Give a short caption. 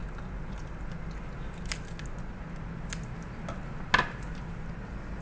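Kitchen shears and a spoon working a raw lobster's shell on a wooden board: scattered light clicks and scrapes.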